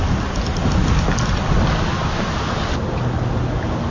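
Wind buffeting the microphone: a dense, rumbling noise with a few faint clicks. About three seconds in it settles into a steadier low hum.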